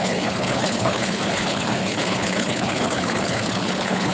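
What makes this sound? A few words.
race car engine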